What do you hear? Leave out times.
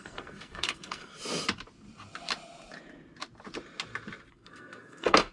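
Scattered small metal clicks and clinks of battery cable ring terminals and nuts being handled and fitted onto the negative posts of marine batteries.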